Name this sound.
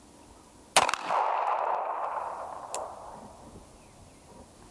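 pistol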